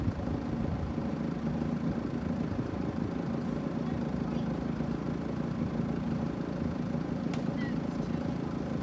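Steady low hum of a vehicle engine idling, with one faint click about seven and a half seconds in.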